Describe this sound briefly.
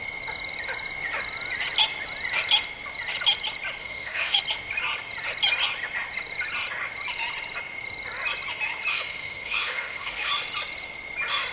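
Night chorus of frogs and insects.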